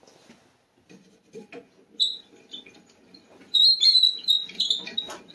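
Handling noise at the table saw, rustling and light knocks, as the wooden jig is worked on the rip fence, with a run of short high squeaks, the loudest part, starting about three and a half seconds in.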